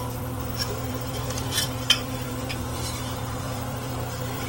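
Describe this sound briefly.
Scattered small clicks and taps as the Fluke 12 multimeter's rotary switch is pressed back onto its circuit board by hand.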